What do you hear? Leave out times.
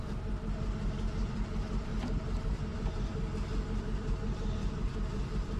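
Pickup truck engine idling steadily.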